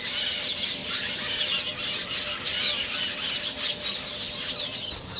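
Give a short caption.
Many small birds chirping and calling at once: a dense chorus of quick, high-pitched rising and falling chirps that keeps on throughout.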